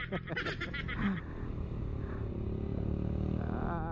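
Motorcycle engine running steadily under a light, even throttle while riding, with wind and road noise over the microphone. A voice is heard over it for about the first second and a half.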